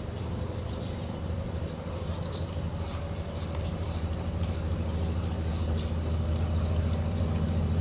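Cat purring: a low, rapidly pulsing rumble that grows louder over the last few seconds, while a black cat licks a Siamese cat's head with faint small clicks of its tongue.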